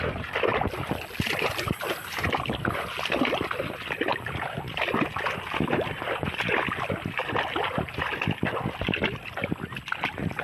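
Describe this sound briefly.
Dense, irregular rustling and sloshing from someone moving through tall reeds along a shallow water channel, starting abruptly.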